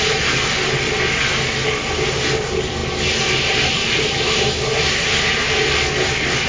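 Shower spray running with a steady hiss, dipping briefly twice: about two and a half seconds in and again near the end.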